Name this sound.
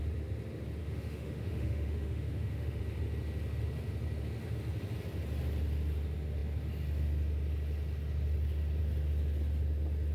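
engine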